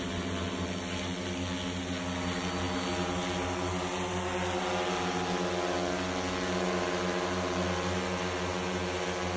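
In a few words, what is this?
drone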